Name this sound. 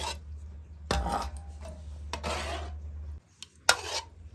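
scraping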